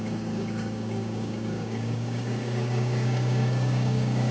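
Road vehicle's engine running steadily as it drives, a low hum that grows a little louder about three seconds in.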